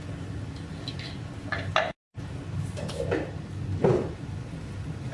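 A few light knocks and clinks of a bowl and utensils over a steady low hum, with a brief cut to silence about one and a half seconds in.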